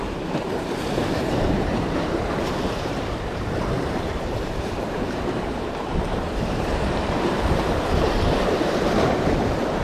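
Sea waves washing and breaking against the rocks of a jetty, with wind buffeting the microphone. The surf swells louder about one and a half seconds in and again near the end.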